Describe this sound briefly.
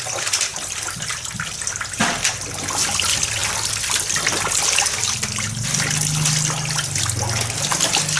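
Water running from a hose into plastic basins as chopsticks and dishes are washed, with occasional brief clinks and knocks of the utensils.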